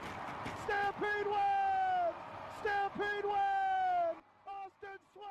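Hockey play-by-play announcer's goal call: several long, drawn-out shouts, each held on one pitch and falling off at its end. It fades out shortly before the end.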